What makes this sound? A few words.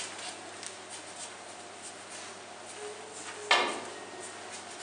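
knock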